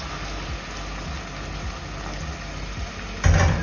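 Hot water poured in a steady stream into a pot of browned minced meat, splashing into the ragù. A short thump about three and a half seconds in.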